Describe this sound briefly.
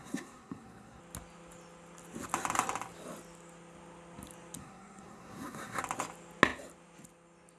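Cleaver chopping raw pork into small pieces on a round wooden chopping board, in repeated bursts of quick strokes with a few sharp knocks on the wood. A steady low hum runs underneath.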